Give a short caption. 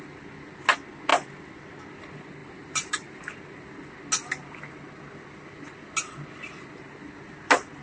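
Spatula clinking and scraping against a wok while stirring chicken in sauce: irregular sharp knocks, a dozen or so, over a steady low hum.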